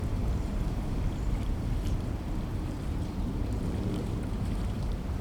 Berlin Wall of Sound, Schlosspark Babelsberg, Lankestrasse 120909
Potsdam, Germany